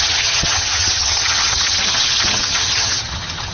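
Freshly added chopped onions sizzling hard in hot oil in a karai while a spatula stirs them. The sizzle dies down noticeably in the last second or so.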